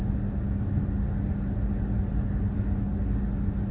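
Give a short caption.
Steady low rumble with a constant hum underneath, the onboard machinery noise of a container ship under way, unchanging throughout.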